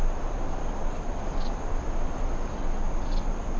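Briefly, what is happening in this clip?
Steady chorus of crickets chirping, heard as two unbroken high-pitched tones, over a continuous low rumble, with faint ticks coming at a regular beat.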